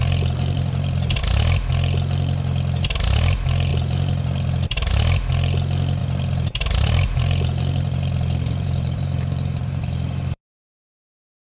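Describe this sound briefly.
Tractor engine sound running steadily.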